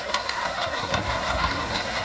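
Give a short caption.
Caterpillar D6N crawler bulldozers' diesel engines running under load, with a steady low rumble and the rapid metallic clatter of their steel tracks as they push and level sand.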